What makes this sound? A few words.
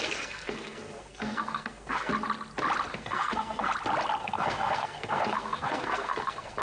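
kinetic sculpture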